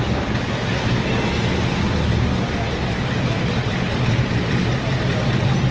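Car engine running at a steady low rumble, with no revving.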